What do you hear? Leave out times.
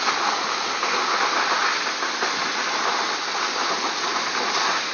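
Large waterfall pouring down granite close by: a loud, steady rush of falling water.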